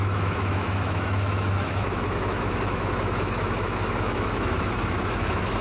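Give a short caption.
Swaraj 735 XT tractor's three-cylinder diesel engine running steadily.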